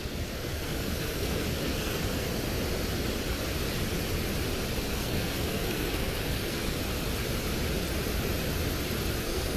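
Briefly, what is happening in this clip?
A steady, loud rushing roar with no break, heaviest in the low end.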